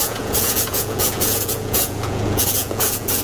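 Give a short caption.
Dried-apricot sorting machine running.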